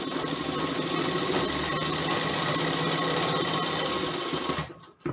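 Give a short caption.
Sewing machine stitching a seam in fabric along a marked line.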